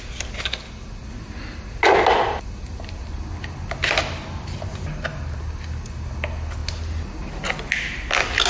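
Sharp clicks and knocks of a screwdriver prying plastic wiring connectors off a BMW E30's ABS unit. The loudest clunk comes about two seconds in, and a quick run of clicks near the end.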